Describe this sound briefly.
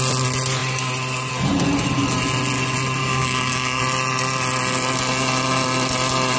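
Automatic wire-fed arc welding of a hydraulic cylinder rod to its rod end: a steady electrical hum under the continuous hiss of the arc.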